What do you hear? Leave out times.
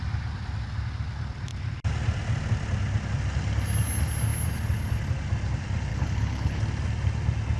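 Vintage tractor engine running steadily under load while pulling a mounted plough through the soil, with a fast low chug.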